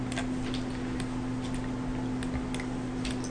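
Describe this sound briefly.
Scattered, irregular clicks of a computer mouse and keyboard, over a steady low hum.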